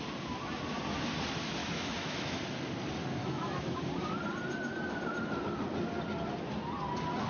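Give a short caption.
Steel roller coaster train running along its track with a steady rumbling roar.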